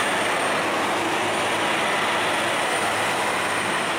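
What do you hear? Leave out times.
KiHa 261 series diesel limited express train running past close by: the noise of its diesel engines and wheels on the rails, steady and loud.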